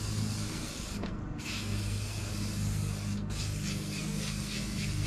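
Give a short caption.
Aerosol spray paint can hissing as paint is sprayed onto a metal saw table in passes.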